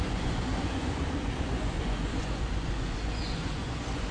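Steady low rumble of outdoor street background noise, with no distinct events standing out.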